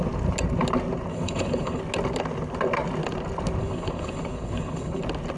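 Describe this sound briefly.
Fat bike riding a dirt track, heard from a camera mounted on the bike.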